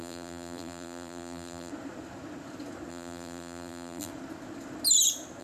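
A young parrot chick being syringe-fed gives one short, shrill, wavering squeak about four and a half seconds in, a begging call, over a steady low hum in the background.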